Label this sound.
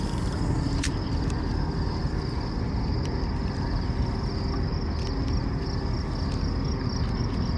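outdoor ambience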